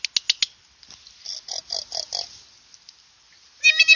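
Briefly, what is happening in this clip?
Puppy whining.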